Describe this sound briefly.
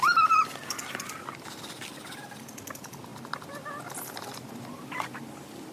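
Backyard chickens clucking.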